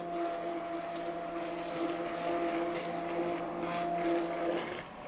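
Handheld immersion blender running at high speed in a pot of tomato soup: a steady motor hum over a wet churning noise, cutting out near the end.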